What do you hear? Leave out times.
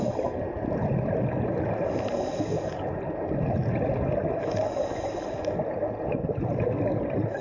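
Scuba regulator breathing underwater.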